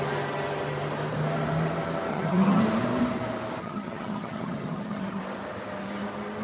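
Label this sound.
car engine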